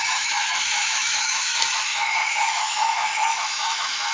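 Battery-powered toy locomotive running on wooden train track: its small electric motor and gearbox whirring steadily, with a fast even pulse.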